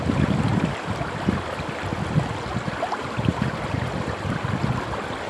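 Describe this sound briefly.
Small woodland brook babbling over a shallow rock ledge: a steady rush of running water.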